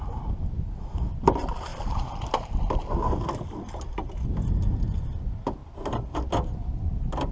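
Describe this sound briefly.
Irregular knocks and clatter as a landing net with a catfish in it is handled against the side of an aluminum boat and brought aboard, over a steady low wind rumble on the microphone.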